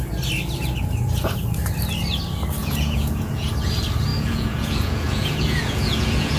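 A flock of ducklings peeping: many short, high chirps overlapping irregularly over a steady low rumble.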